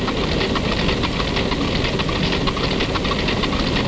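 Cigarette-making machine running with a steady, rapid mechanical clatter.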